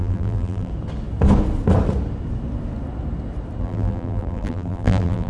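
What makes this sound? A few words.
tire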